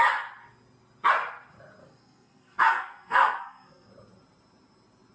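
French bulldog puppy barking: four short, sharp barks, the last two in quick succession. They are wary barks at a green washing basket the puppy is scared of.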